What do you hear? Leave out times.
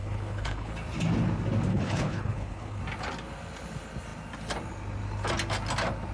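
Diesel engines of a JCB 3DX backhoe loader and a Mahindra tractor running steadily while the backhoe digs and dumps soil.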